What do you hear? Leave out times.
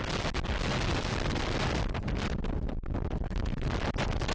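Hurricane winds gusting near 50 mph buffeting the microphone.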